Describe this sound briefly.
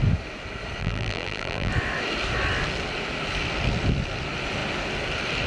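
Wind buffeting the microphone in repeated gusts over a steady rushing noise, as the cliff railway car rolls down its steep track into the lower station.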